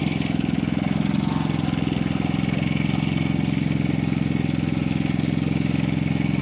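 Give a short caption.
Pulsar G450RN inverter generator running steadily with no load in economy mode, a low even engine hum.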